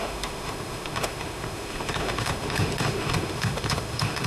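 Small metal tools clicking and tapping on a 3 mm bolt and a metal heat-shield plate as the bolt is set in with tweezers and a magnetic screwdriver. The clicks are light and scattered at first, then come as a quick irregular run of sharp ticks about halfway through.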